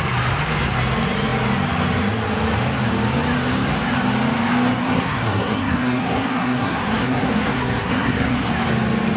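Big diesel engines of two mega trucks running hard under heavy load in a truck tug of war, their revs wavering up and down as they pull against each other.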